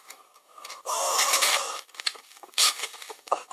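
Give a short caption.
Paper-foil lid of a foam cup-noodle bowl being handled and peeled back: light rustling and clicks.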